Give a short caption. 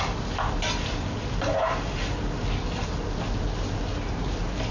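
Pork pieces sizzling in a pot of soy sauce while a utensil stirs and scrapes them.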